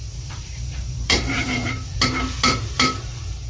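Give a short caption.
Cookware clatter.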